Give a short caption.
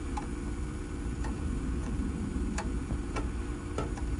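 Scattered small sharp clicks of a screwdriver working the screw terminals on a circuit board, over a steady low hum.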